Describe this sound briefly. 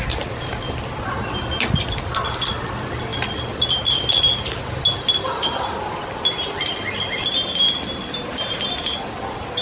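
Glass wind chimes tinkling faintly and irregularly.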